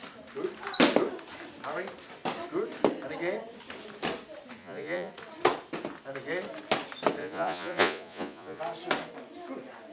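Boxing gloves striking a coach's focus mitts during pad work: a run of sharp slaps at uneven intervals, roughly one a second, with indistinct voices between them.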